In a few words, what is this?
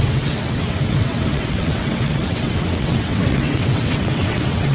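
bird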